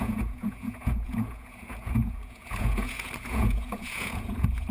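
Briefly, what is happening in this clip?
Water rushing and splashing along the hull of a small sailing dinghy under way, with irregular gusts of wind buffeting the boat-mounted microphone.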